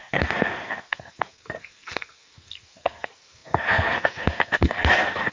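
A man taking a drink close to the microphone: sips, swallows and breaths mixed with a few sharp clicks, in two bouts, the second starting about three and a half seconds in.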